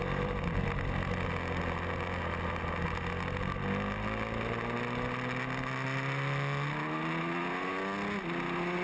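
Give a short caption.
Race motorcycle engine, heard from onboard.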